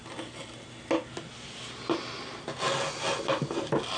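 A few faint, sharp clicks of a craft knife picking at the edge of painter's tape, then, from about three seconds in, the tape being peeled up off the painted wooden board with a faint scratchy peeling noise and more clicks.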